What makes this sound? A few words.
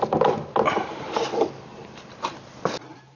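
knocking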